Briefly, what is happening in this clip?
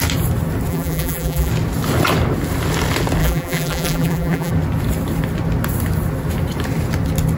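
Hands squeezing and crumbling a pile of powder and broken pieces from dyed-and-dried blocks: faint soft crunching.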